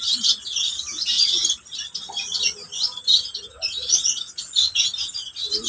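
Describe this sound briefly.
A large collection of caged exotic finches chirping and calling all at once, a dense, continuous chatter of many small high-pitched calls.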